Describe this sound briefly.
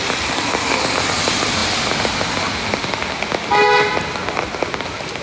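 Steady rain.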